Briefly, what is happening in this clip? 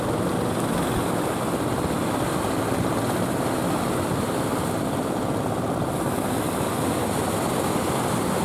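Motor fishing boat's engine running steadily as it heads through choppy water, under a continuous wash of surf and wind.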